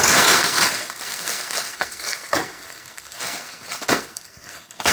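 A machete chopping into a banana plant's soft, fibrous stem, with crunching and rustling of the dry banana leaves: a loud crunching rustle at first, then a few separate sharp chops about two and a half and four seconds in, and another loud burst near the end.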